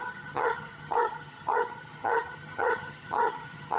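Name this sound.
dog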